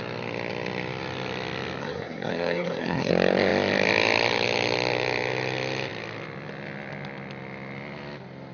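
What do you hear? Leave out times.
Racing quad (ATV) engines revving hard and easing off as the quads race past, the engine note rising and falling in repeated swells.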